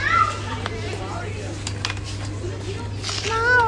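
Baby vocalizing: a brief high rising-and-falling squeal about a quarter second in, then a longer arching coo near the end, over a steady low hum.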